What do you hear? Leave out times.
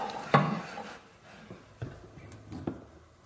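Handling noise from a plastic welding gun being worked into a cracked plastic snowmobile hood.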